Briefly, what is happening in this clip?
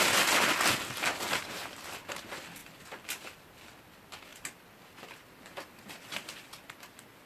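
Plastic bags and packaging rustling and crinkling in irregular bursts as things are packed into a suitcase.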